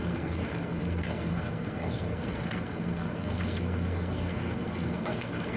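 Microwave oven running with a steady hum while a 5 1/4-inch floppy disk drive burns inside it, giving off a few scattered small pops and crackles, the sharpest about a second in.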